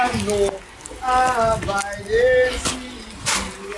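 Voices talking indistinctly in a few short phrases with brief pauses.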